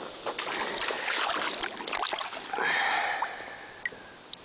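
Water splashing and scattered knocks around a kayak as a turtle is released into the river, with a steady high drone of crickets behind.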